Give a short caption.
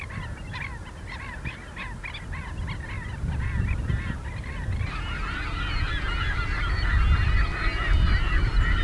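A flock of waterbirds calling, many short calls overlapping into a steady chorus over a low rumble.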